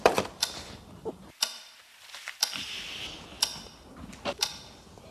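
Children stifling laughter in a hushed room: scattered short clicks and muffled snorts, irregular and about once a second, with a brief breathy hiss about two and a half seconds in.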